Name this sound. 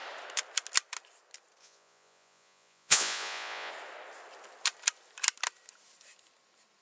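rifle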